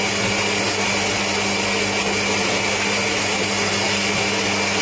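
Philips fully automatic coffee machine starting up after a drink is selected: a loud, steady motor whir with a low hum that comes on abruptly.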